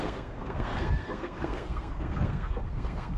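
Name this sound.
river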